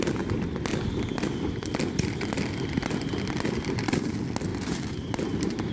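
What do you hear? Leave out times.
Many fireworks and firecrackers going off at once.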